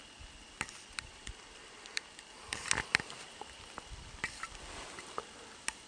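Footsteps through dry, matted grass: irregular soft crackles and rustles, a little louder about two and a half seconds in.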